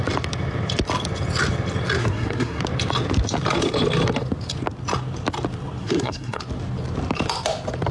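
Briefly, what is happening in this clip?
Clear hard ice being bitten and chewed: a rapid, irregular run of sharp cracking crunches, over a steady low hum.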